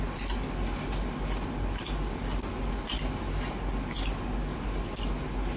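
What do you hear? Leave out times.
Close-miked eating sounds: chewing of rice and fish curry and wet squishing as it is mixed by hand.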